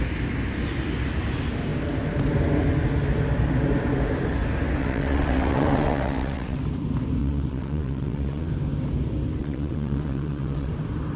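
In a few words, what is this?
traffic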